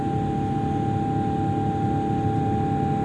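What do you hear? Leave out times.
Cabin noise of a Boeing 777-200LR in its climb after takeoff: the GE90 engines running at a steady thrust, a constant rushing drone with a steady whine on top.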